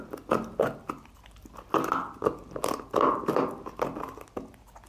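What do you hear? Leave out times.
A dog gnawing and crunching on a pork bone: irregular bouts of chewing and bone crunches.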